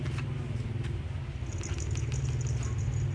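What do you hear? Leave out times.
An engine running nearby: a steady low rumble.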